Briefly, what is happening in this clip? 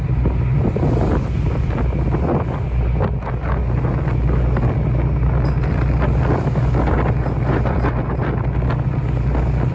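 Wind buffeting the microphone aboard a boat at sea, in irregular gusts over a steady low rumble, with water rushing past.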